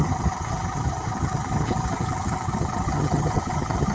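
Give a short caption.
Scania P-series box truck's diesel engine running at low speed as the truck is driven slowly around.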